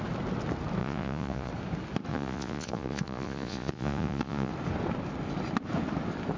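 Aerial fireworks going off, a string of sharp bangs and crackles at irregular intervals, over the steady low roar of Niagara Falls.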